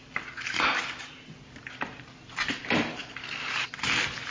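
Raw cabbage being broken apart and cut with a large serrated knife on a plastic cutting board: a few separate crisp crunches and knocks, with quieter handling between them.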